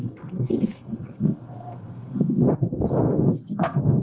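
A man making wordless vocal sounds, loudest in the second half. Short hissy shakes in the first second come from seasoning being shaken out of a bottle onto a tray.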